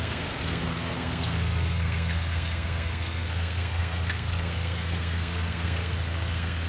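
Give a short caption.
Heavy tropical rain falling on grass, leaves and concrete, with water pouring off a roof edge and splashing onto the ground.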